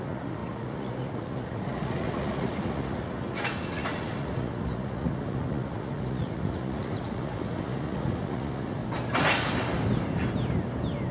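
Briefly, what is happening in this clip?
ALCO diesel locomotive running out of sight, a steady low drone.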